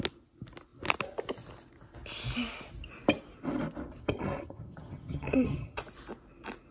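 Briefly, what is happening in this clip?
A child eating: chewing.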